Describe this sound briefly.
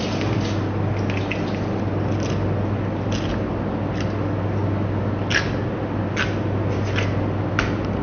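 A long knife cutting along a raw salmon fillet on a wooden board: a string of short, sharp ticks.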